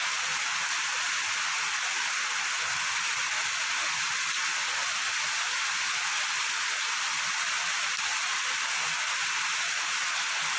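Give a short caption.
Heavy rain falling in a steady hiss.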